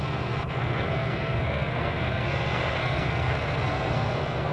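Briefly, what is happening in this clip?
Diesel-electric freight locomotives of a Rio Grande and Santa Fe lash-up passing close by, their engines running with a steady, heavy low drone.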